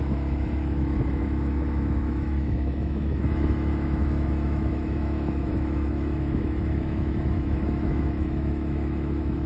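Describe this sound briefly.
ATV (four-wheeler) engine running steadily while riding, heard from on board the machine.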